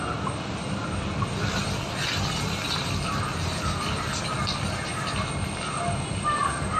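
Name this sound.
pouring water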